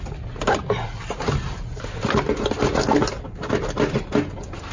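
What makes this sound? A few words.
rocker cover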